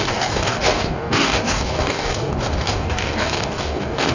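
Aluminium foil crinkling and crackling as it is pressed and tucked down over a roasting chicken, with a sharper, louder crackle about one and a half seconds in.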